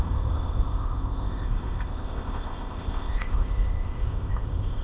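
Steady low rumble and hiss of vehicle and road noise, with no single standout event.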